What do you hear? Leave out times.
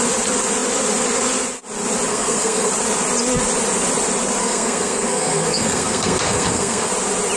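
Honeybee swarm buzzing as a steady mass hum.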